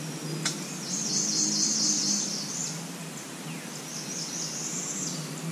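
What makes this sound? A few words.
bird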